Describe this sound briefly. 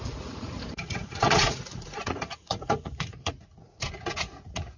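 Short clicks, knocks and rustles of hands working the overhead sunglasses compartment in a car's roof console and moving about the front seat.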